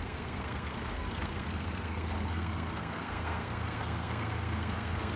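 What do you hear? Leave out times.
Heavy diesel engine of earthmoving machinery working, its deep note rising and falling with load under a loud rush of noise.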